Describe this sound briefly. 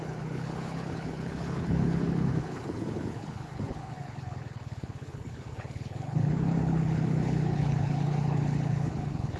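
Small motorcycle engine running while riding a rough dirt track, a steady low drone.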